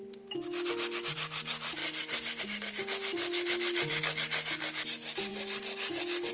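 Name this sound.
grater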